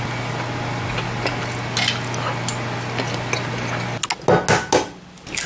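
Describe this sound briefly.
Eggs cracked on the rim of a glass Pyrex measuring jug and dropped in, with a few sharp knocks.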